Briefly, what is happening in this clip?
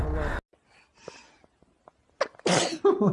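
Alpaca sneezing.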